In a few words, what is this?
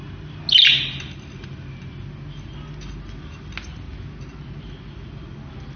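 budgerigar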